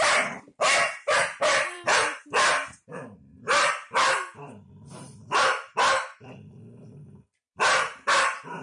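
Collie barking over and over in short, loud barks, some coming two or three a second, with stretches of low growling between them: excited play barking at a toy.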